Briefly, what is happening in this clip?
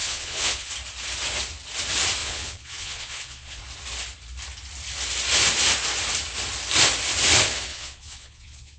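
Rummaging through a cluttered storage unit: plastic trash bags rustling and crinkling as items are shifted and bagged, with several sharper knocks and thumps of objects being moved. A steady low hum sits underneath.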